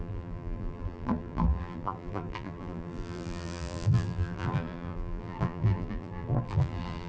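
Handling noise from someone setting up a camera and sitting down in front of it: scattered clicks and knocks and a spell of rustling, with one sharp thump about four seconds in.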